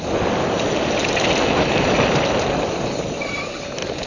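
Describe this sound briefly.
NS Bikes Soda mountain bike descending a packed-dirt flow trail at speed.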